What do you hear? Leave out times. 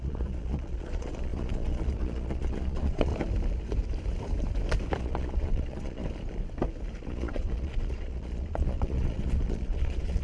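Mountain bike descending a dirt and stone forest trail: a constant low rumble of wind on the microphone and tyres over the ground, with frequent sharp knocks and rattles over bumps.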